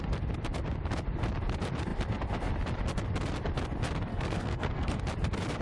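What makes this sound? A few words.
train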